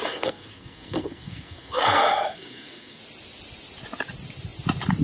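A few light clicks and taps from handling a box of rifle cartridges, with a short breathy exhale about one and a half seconds in.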